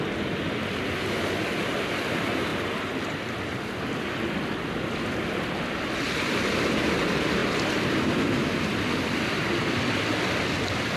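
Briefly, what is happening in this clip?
Sea waves washing over a rocky shore.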